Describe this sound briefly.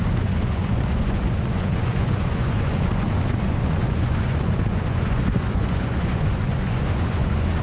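Freefall wind rushing over a skydiver's helmet-camera microphone: a loud, deep, steady roar.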